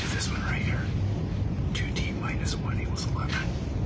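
Students whispering and talking quietly at close range, in short broken stretches near the start and again in the second half, over a steady low room rumble.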